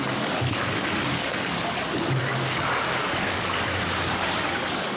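Steady rush of running water, swelling briefly about three seconds in, with faint voices far in the background.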